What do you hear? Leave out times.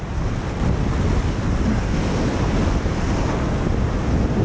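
River rapids at high spring flood, a continuous heavy rush of churning whitewater heard from a kayak in the waves, with wind buffeting the microphone.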